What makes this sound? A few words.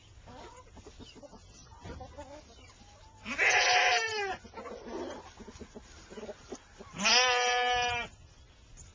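farm animal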